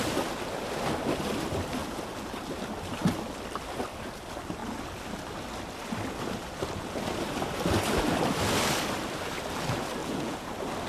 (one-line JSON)
{"title": "Muelle, Veracruz - Waves crashing on the rocks in Veracruz", "date": "2017-11-18 17:30:00", "description": "Waves crashing on some concrete rocks at the entrance of the port of Veracruz (Mexico). Microphones very close from the water.", "latitude": "19.20", "longitude": "-96.12", "altitude": "1", "timezone": "America/Mexico_City"}